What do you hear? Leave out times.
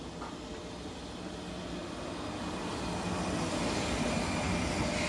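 JR Freight EF66 electric locomotive and its train passing at speed. The running noise grows steadily louder as it approaches.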